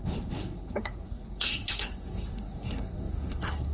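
A few light clicks and taps from a wooden spatula and a slice of bread being handled on a bamboo cutting board, the two loudest close together about one and a half seconds in.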